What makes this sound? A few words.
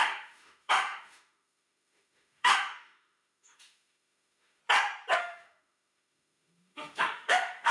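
dog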